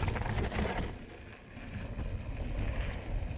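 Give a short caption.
Cube Stereo 150 TM full-suspension mountain bike riding down a dirt trail: tyres rolling over the ground, with the chain and frame clattering in sharp knocks over bumps, under a deep rushing rumble.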